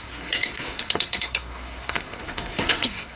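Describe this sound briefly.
Metal hand tools clinking, tapping and knocking against a suspension wishbone while a rubber silent block is worked into place: scattered sharp clicks with a few quick rattling runs.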